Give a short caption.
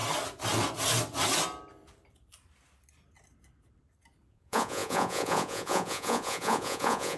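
Hand saw cutting a wooden board clamped in a bench vise, in rapid, even back-and-forth strokes.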